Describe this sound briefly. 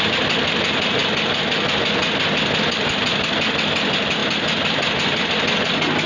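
12 HP single-cylinder stationary diesel engine running steadily at constant speed with an even, rapid beat, driving a rice huller.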